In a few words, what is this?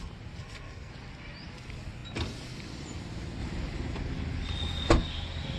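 car door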